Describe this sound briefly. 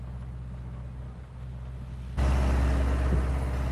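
Tractor engine running steadily under load as it pulls a disc harrow through dry, cloddy soil.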